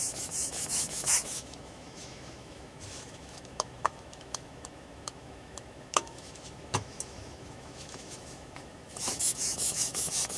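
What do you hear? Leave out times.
A cloth scrubbing over a laptop motherboard to wipe away leftover soldering flux around the graphics chip: several spells of quick, hissy rubbing strokes.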